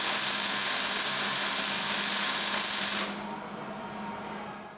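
A loud, steady hiss that stops abruptly about three seconds in, leaving a fainter hiss that fades out.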